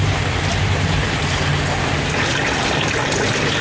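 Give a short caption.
Steady rain falling on water and ground: an even hiss with scattered small drop ticks, over a low steady hum.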